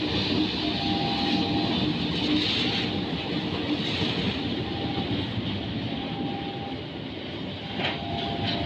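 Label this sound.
freight train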